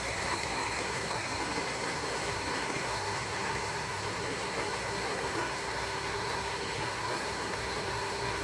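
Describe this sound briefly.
Nespresso Vertuo coffee machine brewing: a steady mechanical whir as it spins the capsule centrifugally.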